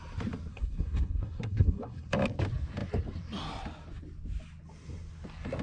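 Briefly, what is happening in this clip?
Low steady rumble of wind and water around a small drifting boat, with scattered clicks and knocks from the rod and conventional reel as a heavy fish is pumped and reeled up from depth.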